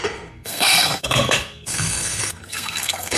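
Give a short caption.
Close-up kitchen restocking sounds.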